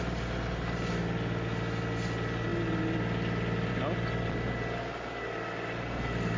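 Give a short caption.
Kioti CK2510 compact tractor's three-cylinder diesel engine running steadily as the backhoe boom and bucket are worked.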